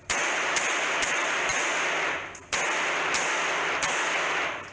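Handgun shots fired in an enclosed shooting bay: about seven shots in two strings, four then three, with a short break about two and a half seconds in. Each string is smeared into a long wash of noise that dies away after the last shot.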